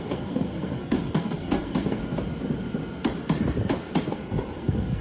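London Overground Class 710 electric multiple unit passing at moderate speed, its wheels clicking over the rail joints in quick pairs above a steady rumble.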